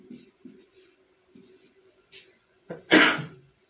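A man coughs once, loudly, about three seconds in. Before that come faint, scattered strokes of a marker writing on a whiteboard.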